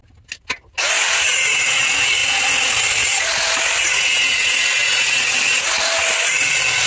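Handheld angle grinder cutting through a metal caster stem. It runs steadily for about seven seconds, starting and stopping abruptly, with a couple of light clicks just before it starts.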